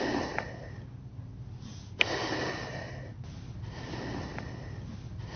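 Pet groom tool brushed through a dog's thick coat in two long, soft swishing strokes; the second stroke begins with a sharp click.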